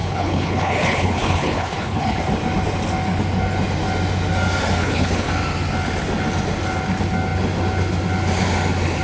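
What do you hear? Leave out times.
A level-crossing alarm rings steadily while a Taiwan Railways DR3000 diesel multiple unit express passes.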